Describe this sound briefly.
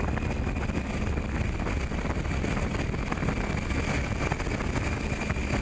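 Motorcycle engine running steadily under way, mixed with wind noise on the microphone and the rumble of tyres on a cobblestone road.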